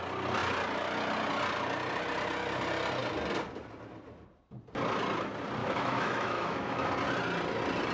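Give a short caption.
Corded jigsaw cutting through the sheet-metal roof of a van.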